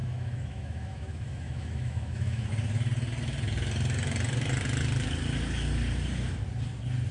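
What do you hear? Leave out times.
A motor vehicle's engine running close by.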